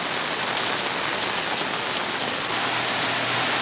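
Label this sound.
rain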